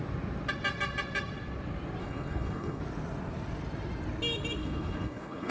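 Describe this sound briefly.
Diesel engines of a dump truck and a Komatsu PC200 excavator running steadily, with a few sharp knocks.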